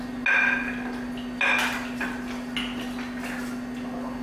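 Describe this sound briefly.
Dishes and cutlery clinking and knocking on a table during a meal: about eight separate sharp clinks, some ringing briefly.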